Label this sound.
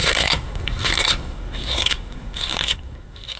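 knife cutting wood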